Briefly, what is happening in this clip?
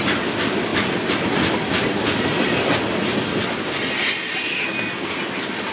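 Freight train of tank cars and boxcars rolling past at close range: a steady rumble of steel wheels on rail.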